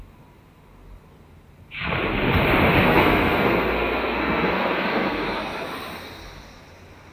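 A wave breaking and rushing up the beach: surf noise comes in suddenly about one and a half seconds in, stays loud for about four seconds, then fades away.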